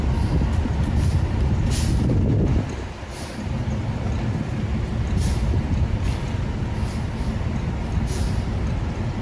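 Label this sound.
fire engine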